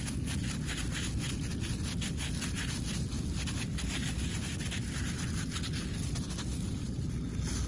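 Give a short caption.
A hand in a clear plastic glove pressing and smoothing soft, wet mulida (crushed flatbread mixed with buttermilk) on a plate: a dense run of crinkling plastic and squishing, with a low rumble underneath.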